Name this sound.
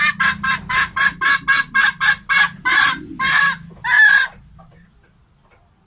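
junglefowl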